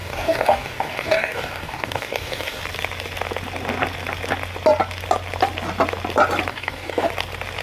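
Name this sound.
stones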